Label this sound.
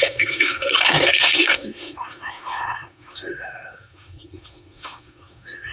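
running water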